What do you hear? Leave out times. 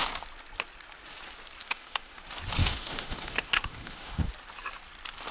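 Icicles being snapped off by hand and clinking together: a string of irregular sharp cracks and clinks of ice.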